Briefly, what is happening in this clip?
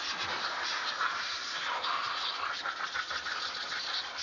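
Pistol-grip spray nozzle spraying a freshly vapor-blasted aluminum part over a stainless steel sink.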